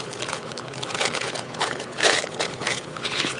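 Coffee filter paper rustling and crinkling as it is picked up and handled, in a few short bursts, the loudest a little past halfway.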